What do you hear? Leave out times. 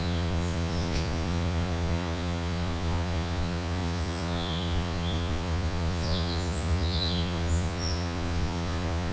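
Forest ambience: songbirds giving short high chirps on and off over a faint, steady low rumble of wind.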